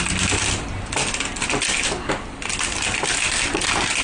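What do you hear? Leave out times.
Square-1 puzzle turned fast in a speed solve.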